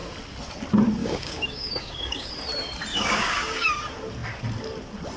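Sea lions calling in the water, with one loud low bark about half a second in. Seabirds overhead give a run of thin, high chirping calls between about one and a half and three and a half seconds in.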